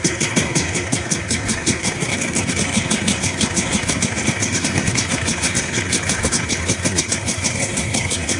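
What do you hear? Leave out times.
Freshly rebuilt Yamaha Blaster 195 cc single-cylinder two-stroke engine idling steadily through an FMF exhaust, on its first run after the engine build, with a rapid, even firing beat.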